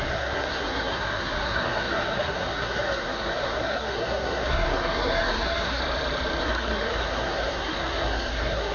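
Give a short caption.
Volvo Drive-E 2.0-litre turbocharged inline four-cylinder idling just after start-up, heard close up over the open engine bay. It runs steadily.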